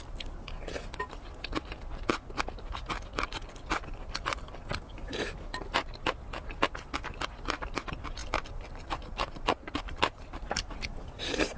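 Close-miked wet chewing and mouth smacking of spoonfuls of a saucy mixed dish, many irregular sharp clicks, with a wooden spoon scraping and knocking in a glass bowl as more is scooped up.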